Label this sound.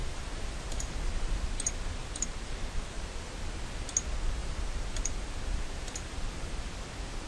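computer mouse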